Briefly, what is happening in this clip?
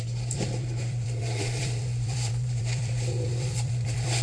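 A steady low hum, with faint soft rustling and light handling noise of a paper towel and latex gloves.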